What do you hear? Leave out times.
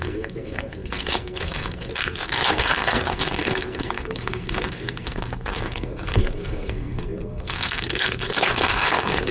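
Foil wrappers of Panini Elite Extra Edition baseball card packs crinkling and tearing open as cards are pulled out and handled, in irregular bursts of sharp crackling.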